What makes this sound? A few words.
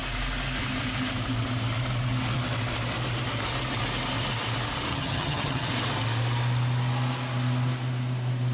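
car engine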